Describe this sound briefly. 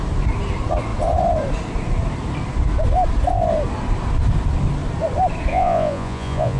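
Spotted dove cooing.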